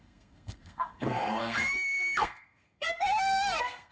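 Loud screaming: a harsh burst rises into a long, high held scream about a second in and breaks off, then near the end comes a woman's high, wavering wail.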